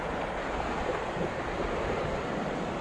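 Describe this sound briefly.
Sea surf washing onto the beach as a steady rushing noise.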